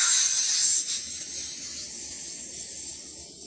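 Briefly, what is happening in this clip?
Cobra hissing.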